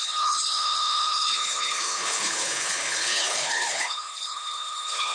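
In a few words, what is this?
angle grinder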